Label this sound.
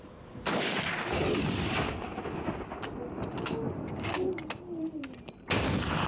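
gunshot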